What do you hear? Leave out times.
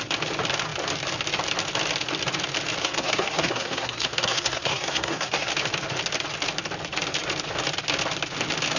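Rain falling.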